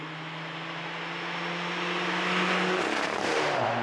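Stage 3 tuned 2004 Audi A4 B6 1.9 TDI four-cylinder turbodiesel, with a 3-inch turboback exhaust, approaching at speed and passing close by. Its engine note grows steadily louder, peaks about three seconds in, then drops in pitch as the car goes past.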